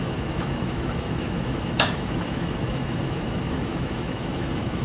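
Steady outdoor background with a constant high insect drone, and one sharp click about two seconds in from a utensil knocking a ceramic bowl of rice and stew.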